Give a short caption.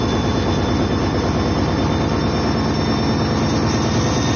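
Candy washing machine on its final spin: the drum spinning steadily, with a high motor whine that slowly climbs in pitch as it speeds up.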